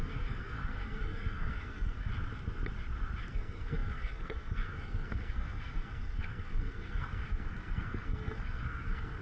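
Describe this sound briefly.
Steady rolling noise of a road bike riding on an asphalt path: low rumble from the tyres and wind buffeting the microphone.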